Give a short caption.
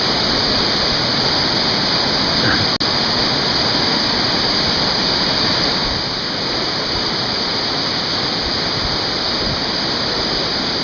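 River rapids rushing steadily: an even wash of churning whitewater.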